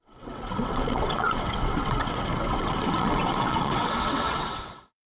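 Underwater sound heard through a camera housing: a muffled wash of water with crackling and bubbling from scuba divers' exhaled bubbles. It starts and stops abruptly, and grows hissier after about four seconds.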